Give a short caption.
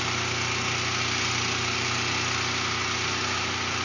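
A steady machine hum: several unchanging low tones over a constant hiss.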